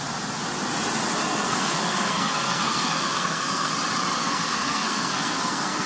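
Steady background rumble of road traffic, growing a little louder about a second in.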